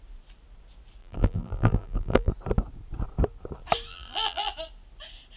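A person laughing in quick, high-pitched bursts, in two bouts in the second half, after a run of low thumps.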